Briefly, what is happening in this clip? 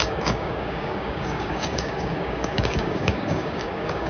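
Light, scattered clicks and taps of plastic-sleeved photocards being handled and slipped into a binder's clear plastic pocket pages, coming in irregular little clusters over a faint steady hiss.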